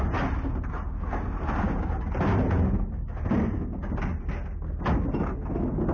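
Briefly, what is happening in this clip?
Scrap metal being shifted around in a pickup truck bed: a corrugated sheet-metal panel and an aluminium lawn chair clattering, scraping and thudding against the bed, in irregular bangs throughout.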